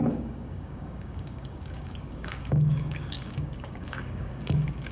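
Clear slime mixed with golden glitter liquid soap being lifted and stretched by hand: wet squishing with fine sticky crackles and three louder squelches, the loudest about halfway through.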